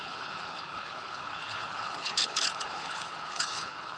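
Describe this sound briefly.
Sharp clicks and rattles as a fish-grip tool and the lure are handled on a caught remora.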